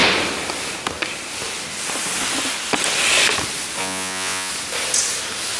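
Soft rubbing of a board eraser wiping chalk off a blackboard, with a few sharp knocks; the loudest comes about two and a half seconds in.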